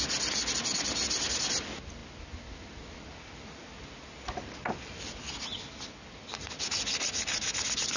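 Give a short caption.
Sandpaper rubbed by hand against a small metal bushing from a brushcutter's centrifugal clutch, in three spells of quick back-and-forth strokes.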